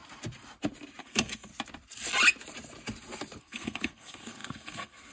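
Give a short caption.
Cardboard packaging of a trading-card tin being opened by hand: irregular bursts of tearing, scraping and rustling card, with crinkling as the foil card packs and metal tin are handled.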